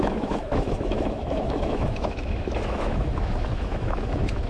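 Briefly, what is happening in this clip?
Wind buffeting the camera microphone and the rattle and knocking of a Propain Ekano electric enduro mountain bike riding a rough dirt descent.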